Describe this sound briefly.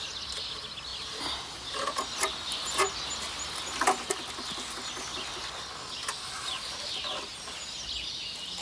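Bird calls over outdoor ambience, with a few sharp knocks of plastic pipe and wooden stick as a kea works a puzzle apparatus.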